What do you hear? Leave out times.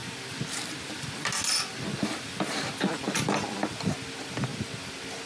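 A steel ruler, pen and hardwood blocks handled on a wooden workbench.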